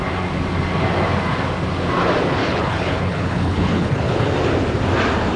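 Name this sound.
jet engine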